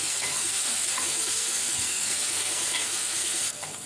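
Chopped onions frying in oil in an aluminium kadai over a medium flame, sizzling steadily while stirred with a plastic spatula. The sizzle drops a little just before the end.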